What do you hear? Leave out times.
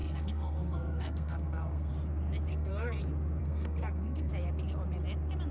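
Steady low drone of an airliner cabin in flight, unchanging throughout, with other people's voices talking in the background.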